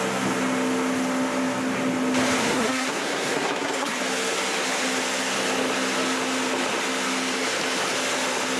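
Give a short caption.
Motorboat under way at speed: the engine's steady drone under a loud rush of water churned up in the wake.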